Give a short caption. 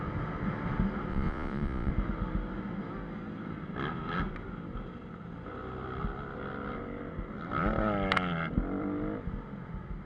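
Honda CRF250R's single-cylinder four-stroke engine revving hard and falling back again and again as the motocross bike is ridden around a dirt track, heard on board.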